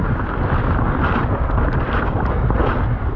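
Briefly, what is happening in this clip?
Wind buffeting the microphone over the steady rumble of a mountain bike rolling fast down a wet dirt trail, with small rattles and knocks as it goes over bumps.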